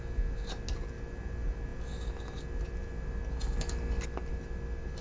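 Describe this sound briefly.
Carving knife slicing into a basswood block: a run of short, crisp cuts and scrapes as wood chips are pared away.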